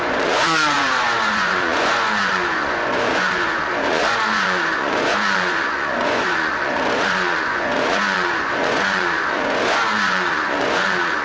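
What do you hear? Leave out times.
Yamaha TZR250 two-stroke twin motorcycle engine heard from on the bike.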